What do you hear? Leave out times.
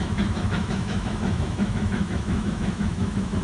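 GWR Manor class 4-6-0 steam locomotive 7827 Lydham Manor hauling its coaches away: steam exhaust and hiss with the clickety-clack of the train's wheels, under a steady low drone.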